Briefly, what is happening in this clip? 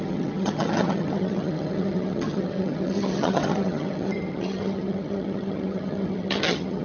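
Steady mechanical hum of a kitchen appliance running, with a few light clicks and taps from handling at the counter.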